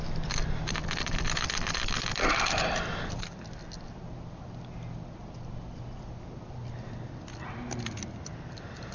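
Metal treble hooks and a crankbait's hardware clinking and rattling as a hook is worked free of a caught flathead catfish. A dense jingling run of about three seconds is followed by occasional light clicks.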